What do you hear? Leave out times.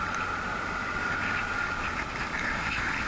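Bass boat idling slowly at the helm.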